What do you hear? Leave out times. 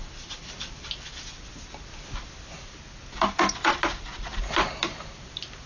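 Paintbrush and palette handling: faint small taps.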